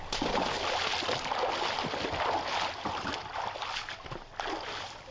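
Boots wading through a shallow stream, water splashing and sloshing around the legs with each step, for several seconds.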